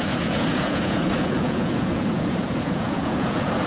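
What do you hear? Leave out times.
Surf breaking and washing up over a pebble beach, a steady rush of water.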